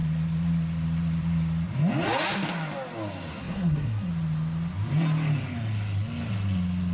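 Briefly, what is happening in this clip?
Lamborghini Aventador SV Roadster's V12 engine idling steadily.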